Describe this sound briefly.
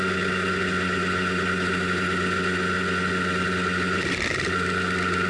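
Simson Schwalbe KR51/2's 50 cc single-cylinder two-stroke engine running steadily at cruising speed.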